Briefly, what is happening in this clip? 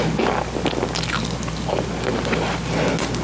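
Chewing of sticky toasted marshmallow.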